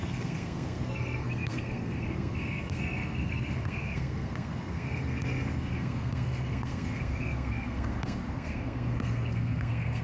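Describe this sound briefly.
A basketball bouncing on an outdoor hard court, about ten sharp irregular smacks. Behind it, birds chirp and a steady low hum runs.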